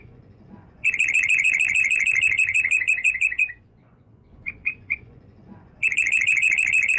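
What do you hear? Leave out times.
Yellow-vented bulbul (trucukan) singing: three short high notes.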